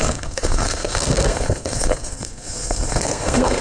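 Large paper flour sack crinkling and rustling as it is handled, a run of irregular crackles.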